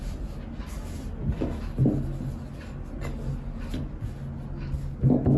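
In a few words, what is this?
dough handling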